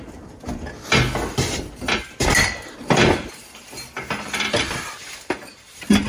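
Stainless steel exhaust header tube handled and set into a steel welding fixture: scattered metal clinks and scrapes, a sharp clack about two and a half seconds in, and a longer stretch of scraping near the end as the tube end is slid onto the fixture's flange.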